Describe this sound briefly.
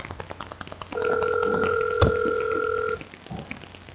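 Telephone ringback tone heard over a phone's speakerphone.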